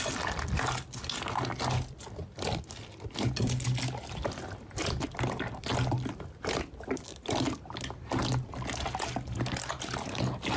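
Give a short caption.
Foam-bead slime squeezed and kneaded by hand in a glass bowl: a dense run of crackling, sticky pops.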